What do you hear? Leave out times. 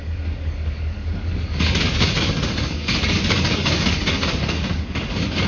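Freight train of hopper cars rolling past.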